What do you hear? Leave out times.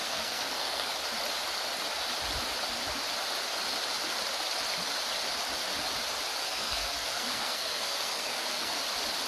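Mountain stream flowing, a steady rush of water that holds unchanged throughout.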